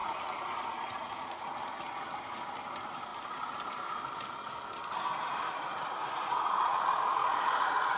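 Model Class 37 diesel's DCC sound decoder (Coastal 37/0 sound file on a LokSound 5) reproducing the English Electric engine's running sound through its small speakers, with light clicks from the model wagons' wheels on the track. The engine sound grows louder about five seconds in and again about six seconds in.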